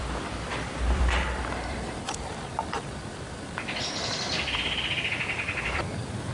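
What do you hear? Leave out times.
Camping stove hissing under a pot of soup, heard in short cuts that start and stop abruptly.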